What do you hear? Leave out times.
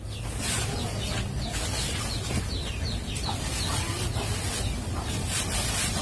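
Small birds chirping in the background, many short falling chirps.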